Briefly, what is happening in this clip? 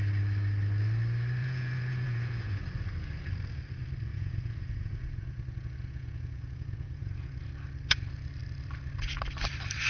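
Ski-Doo snowmobile engine heard from the rider's seat.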